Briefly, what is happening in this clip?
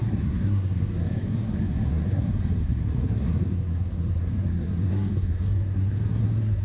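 Kawasaki KVF 750 Brute Force quad's V-twin engine running at low revs, its pitch rising and falling a little now and then, as the quad crawls through a muddy rut.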